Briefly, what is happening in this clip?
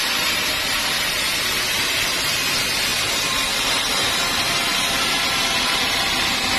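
Large band sawmill's blade cutting lengthwise through a teak log, a steady, noisy sawing sound.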